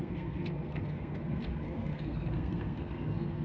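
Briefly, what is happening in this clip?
Steady jet airliner cabin noise heard from a window seat while the plane taxis slowly: a constant engine hum over a low rumble.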